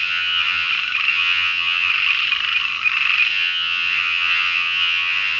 水上巷, 埔里鎮桃米里, Taiwan - Frogs chirping
Frogs chirping
Zoom H2n MS+XY
Puli Township, 水上巷28號, 7 June, 19:26